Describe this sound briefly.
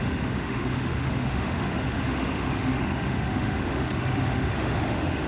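Double-stack intermodal freight train rolling past with a steady rumble, its container cars crossing a steel railroad bridge.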